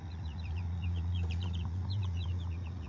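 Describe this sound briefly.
Young chicks peeping: many short, high cheeps, scattered and overlapping, over a steady low hum.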